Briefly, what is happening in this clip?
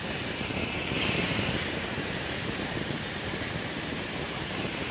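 Marinated chicken sizzling on a hot cast grill pan.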